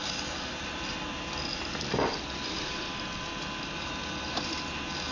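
One short sip from a small espresso cup about two seconds in, over a steady low hum, with a faint tick near the end.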